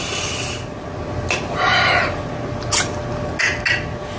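Close-up mouth noises while eating: a few sharp lip-smacking clicks, the loudest about three and a half seconds in, and a short breath through the nose about two seconds in.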